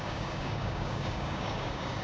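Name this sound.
freight train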